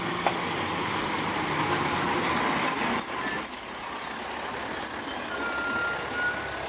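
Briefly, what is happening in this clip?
Rear-loader garbage truck approaching and pulling up, its diesel engine growing louder as it nears.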